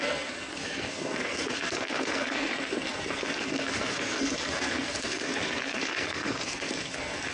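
Ibis Ripley mountain bike rolling down a dirt trail covered in dry leaves: steady tyre noise over the dirt and leaf litter, with frequent small clicks and rattles from the bike as it goes over bumps.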